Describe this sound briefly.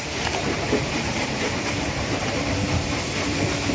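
High-pressure washer jet spraying water onto truck tyres and wheels.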